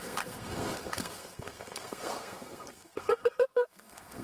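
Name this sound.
skis on snow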